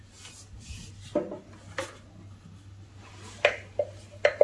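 A gloved hand handling the Mi Smart LED Desk Lamp Pro's round lamp head and arm. Soft rubbing, then a string of light clicks and taps, about six, with the loudest near the end.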